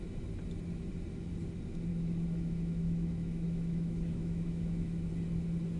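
Airliner jet engines running at taxi power, heard from inside the passenger cabin: a steady low rumble with a droning hum that grows louder about one and a half seconds in.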